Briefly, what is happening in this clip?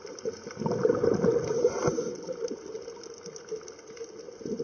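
Underwater, a scuba regulator's exhalations.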